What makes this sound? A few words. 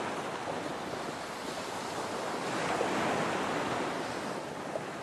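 water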